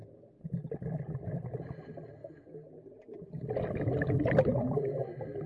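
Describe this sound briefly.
Scuba regulator breathing heard underwater.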